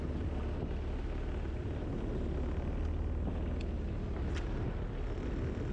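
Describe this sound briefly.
17 hp jet kayak's engine running under way, with a steady rush of water and wind buffeting the microphone.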